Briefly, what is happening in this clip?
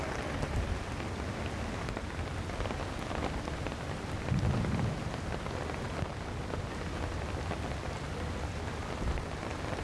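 Rain falling steadily in a downpour, splashing on wet pavement, grass and a shelter roof.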